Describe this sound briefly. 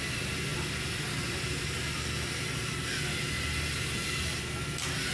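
Electric motors of a group of small LEGO Mindstorms robots whirring steadily as the robots drive together across carpet, over a steady hiss and low hum.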